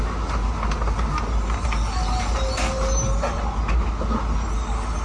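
Inside an N700S Shinkansen car as it pulls into the platform: a steady low rumble of the train running, with a faint brief whine and a couple of clicks about halfway.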